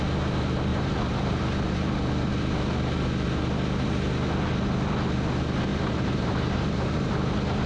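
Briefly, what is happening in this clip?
Royal Enfield Interceptor's parallel-twin engine running steadily.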